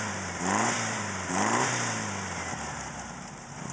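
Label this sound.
car engine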